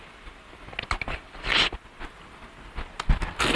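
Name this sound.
chewing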